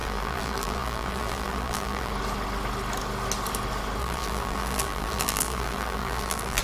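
A steady low mechanical hum over a constant hiss, with a few faint clicks about four and a half seconds in and a sharp click near the end.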